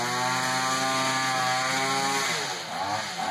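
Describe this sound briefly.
Petrol engine revving: it holds a steady high speed.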